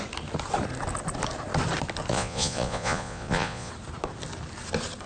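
Gloved hands pulling cut plastic straps away from a cardboard appliance box: a string of irregular light knocks and taps, the sharpest about one and a half seconds in.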